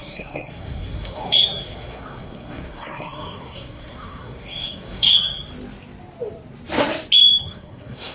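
Caged Gouldian finches and canaries chirping: many short, high calls, the loudest sharp notes about every two seconds, with a few brief rustles among them.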